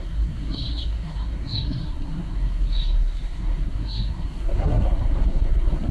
eschweiler, pigeon cage
A short recording of a pigeon cage in a private garden.
Eschweiler, Taubenkäfig
Eine kurze Aufnahme eines Taubenkäfigs in einem privaten Garten.
Eschweiler, pigeonnier
Court enregistrement d’un pigeonnier dans un jardin privé.
Project - Klangraum Our - topographic field recordings, sound objects and social ambiences
Eschweiler, Luxembourg, 3 August